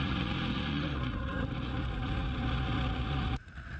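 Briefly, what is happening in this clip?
A motorbike riding along at speed.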